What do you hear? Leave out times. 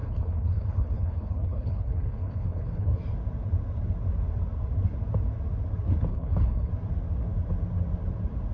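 Steady low rumble of a car's engine and road noise heard inside the cabin.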